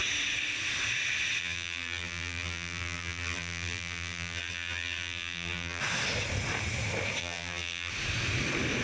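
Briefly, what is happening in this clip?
Wind rushing over a helmet camera's microphone in skydiving freefall, a loud, steady roar.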